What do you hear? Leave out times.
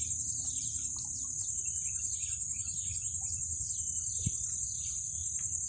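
Steady high-pitched drone of insects.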